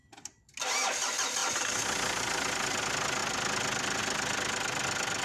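Ford Ranger's WE four-cylinder diesel engine starting about half a second in, catching at once and then idling steadily. This is its first start after a new timing belt, tensioner and idler pulley were fitted, with the timing cover off.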